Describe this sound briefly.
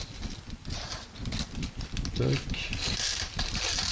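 Clear plastic parts bag crinkling and rustling as it is handled and emptied, with small resin kit parts clicking into a plastic tub.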